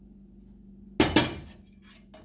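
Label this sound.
pouring liquid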